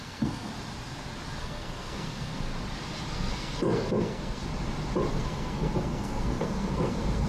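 Tram running along its rails, heard from inside: a steady rumble that slowly grows louder, with sharp knocks as the wheels cross rail joints. There is a quick double knock about three and a half seconds in and single knocks after it.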